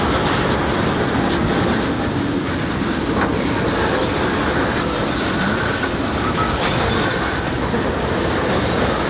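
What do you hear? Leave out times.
A freight train of loaded centerbeam lumber flatcars rolling past, its wheels rumbling and clacking steadily on the rails, with brief wheel squeals now and then.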